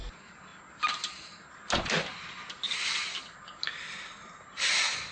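Apartment front door being handled: a latch click about half a second in, then one sharp bang about one and a half seconds in, followed by softer short rushes of noise and a click.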